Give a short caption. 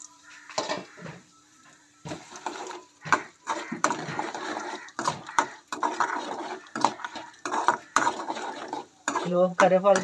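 Peanuts and chana dal tipped into an aluminium kadai and stirred with a metal spatula: repeated clinks and scrapes of metal on metal.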